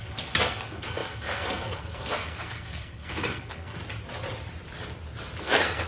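Plastic packaging rustling and accessories being handled, in several short bursts. The loudest bursts come about half a second in and again near the end.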